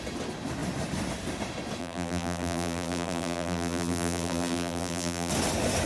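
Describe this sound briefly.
Freight train cars rolling past close by: steady, loud rumble and rattle of steel wheels on the rails.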